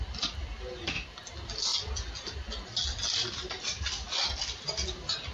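Baseball trading cards being handled: soft rustles, slides and taps as cards are flipped through and set down in stacks on a mat, with a few louder scrapes about one and a half, two and a half and four seconds in.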